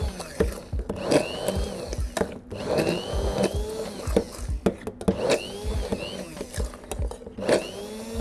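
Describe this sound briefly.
Hand-held immersion (stick) blender puréeing tomatoes and blueberries in a steel saucepan. It is switched on and off over and over, its motor whining up and dropping back each time, with clicks of the blade against the pot.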